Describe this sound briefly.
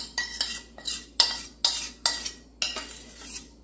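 A utensil scraping and knocking against a saucepan to get the last of the sauce out.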